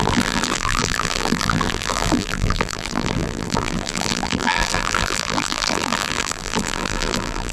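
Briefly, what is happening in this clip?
Seawater running into the footwells of a jet ski as it quietly floods through a slightly open back-left hatch, with clicks and knocks of fishing gear being handled throughout.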